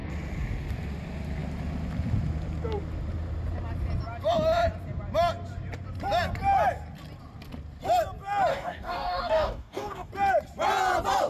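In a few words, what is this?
chanting group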